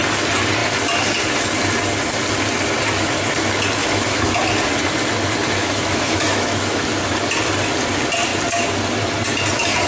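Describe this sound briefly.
Onion and tomato mixture sizzling in a frying pan while soaked bulgur is scraped out of a steel pot into it and stirred in with a wooden spoon, with scattered clicks and scrapes of utensils against the metal pot and pan.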